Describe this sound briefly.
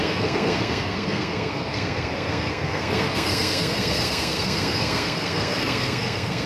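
Indian Railways passenger train's sleeper coaches rolling past on the track, their wheels running steadily on the rails.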